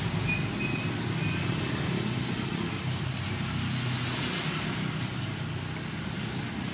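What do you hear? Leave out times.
Motorstar 150 motorcycle engine running after its clutch repair.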